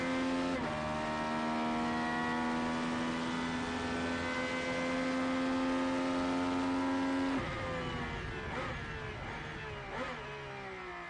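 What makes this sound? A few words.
race car engine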